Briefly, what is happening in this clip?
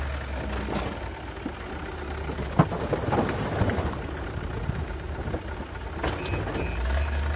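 Backhoe loader's diesel engine running under changing load as the front bucket lifts and tips a load of concrete blocks into a tractor trolley, with several sharp knocks and clatter from the blocks.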